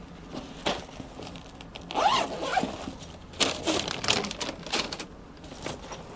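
A zipper pulled in several short rasps, in two bursts: one about two and a half seconds in and a quicker run of strokes a second later.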